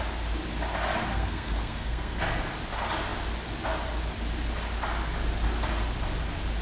while windows are open, Maribor, Slovenia - closed windows, raindrops